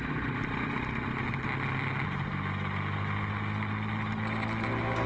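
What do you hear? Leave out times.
Motorcycle engine running steadily at road speed, with heavy wind rush on a bike-mounted camera's microphone.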